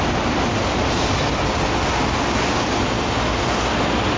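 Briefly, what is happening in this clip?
Steady city street traffic noise: engines running and tyres on the road.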